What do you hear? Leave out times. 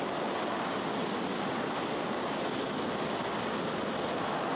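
An RS-25 liquid-fuelled rocket engine firing on a test stand: a deep, steady rushing noise.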